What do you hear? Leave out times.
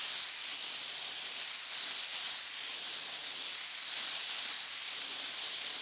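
Air spray gun hissing steadily as it sprays primer.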